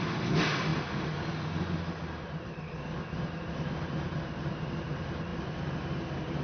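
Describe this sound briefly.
Supercharged V8 of a burnout Chevelle idling steadily while its power steering system is topped up with fluid.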